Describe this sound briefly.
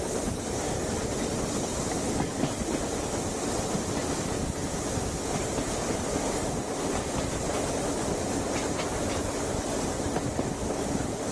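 Steam-hauled train running at speed, heard from an open carriage window: a steady rumble and clatter of wheels on rail with scattered clicks.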